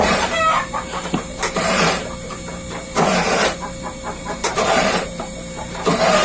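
Coconut being grated by hand on a stool-mounted coconut grater (kudkuran): a coconut half is scraped against the serrated blade in about five strokes, roughly one every second and a half.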